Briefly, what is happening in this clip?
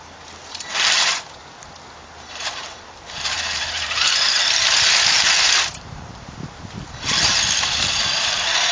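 Radio-controlled 4x4 plow truck driving through slushy snow: a steady high hiss of its motor, gears and tyres that stops and starts again several times as the truck halts and moves off.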